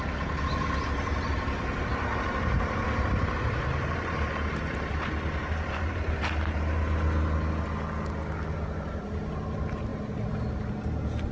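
Honda Acty HA4 kei truck's small three-cylinder engine idling steadily.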